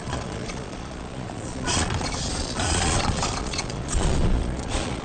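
A small wheeled competition robot's drive motors running in three short bursts as it moves and turns its boxed load across the board. The last burst, about four seconds in, comes with a thump.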